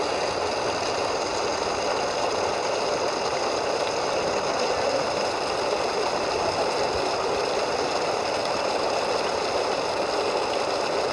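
Water gushing in a thick, steady stream from a submersible pump's outlet pipe and splashing onto the ground: an unbroken rushing noise.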